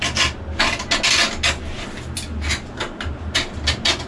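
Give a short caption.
Metal rule scraping thick, oily crud out from around the rear crank seal housing of a diesel engine, in a run of quick, uneven scraping strokes.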